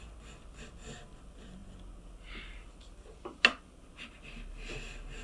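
Small metal block plane taking light strokes across the end grain of a board held in a saw guide, a faint scraping hiss as it trims the cut end. A sharp click comes about three seconds in.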